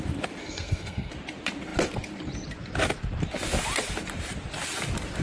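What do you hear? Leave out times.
Cardboard box being opened by hand: the flaps rubbing and creaking.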